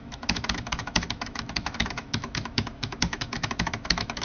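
Fast computer-keyboard typing: a quick, irregular clatter of keystrokes, many per second.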